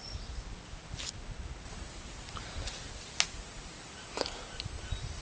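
Outdoor ambience: a low, uneven rumble of wind on the microphone, with three sharp clicks spread through the middle and a few faint, brief bird chirps.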